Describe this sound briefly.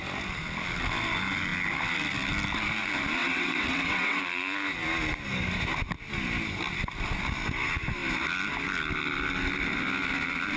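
250-class motocross bike engine at full race pace, its pitch climbing and dropping over and over as the throttle is opened and rolled off through the track, with a steady rushing hiss.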